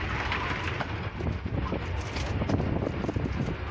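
Miniature railway train running, its coach rattling and clattering along the track over a steady low rumble.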